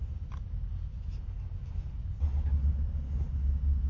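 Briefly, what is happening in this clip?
Small steel shotgun fore-end parts clicking and scraping now and then as they are handled and fitted by hand, over a steady low rumble.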